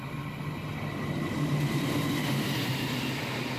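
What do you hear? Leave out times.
Argo Wilis express train passing straight through a station on the next track.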